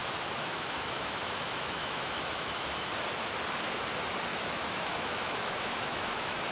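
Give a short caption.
Steady rush of a mountain headwater stream flowing over rocks: an even hiss of water that shifts slightly in tone a few times.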